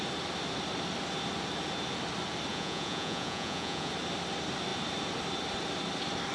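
Steady hum and hiss of running laboratory machinery and ventilation, with faint constant whines, unchanging throughout.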